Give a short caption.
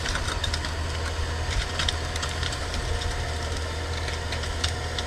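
Forestry machine's diesel engine running as a steady low hum, with scattered light clicks and snaps throughout.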